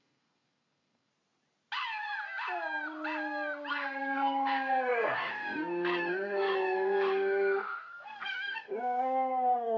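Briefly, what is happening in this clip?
Husky howling.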